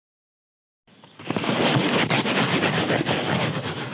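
Fingertips rubbing and scratching a sheet of paper laid over an earphone cable: a dense crackly rustle with many small clicks, starting about a second in after silence.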